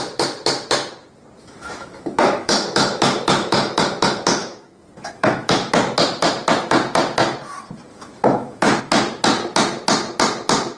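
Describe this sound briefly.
A small hammer tapping a wooden wedge, driving it between a bolt and the edge of glued boards to press the boards together in a homemade wooden bar clamp.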